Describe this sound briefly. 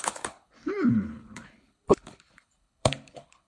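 Rapid clicking and rattling of hard plastic as a toy claw grabber lifts a plastic surprise egg.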